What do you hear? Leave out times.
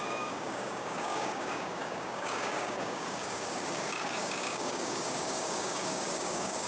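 Mark 3 passenger coaches of a departing train, hauled by a class 90 electric locomotive, rolling past at low speed: a steady rumble and hiss of wheels on rail, with a few short clunks.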